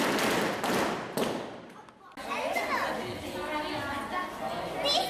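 A noisy crowd of children's voices, shouting and chattering together, breaking off abruptly about two seconds in. Overlapping children's voices then return, calling out high near the end.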